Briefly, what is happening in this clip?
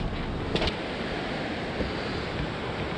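Steady wash of surf breaking and running up the beach, with wind on the microphone.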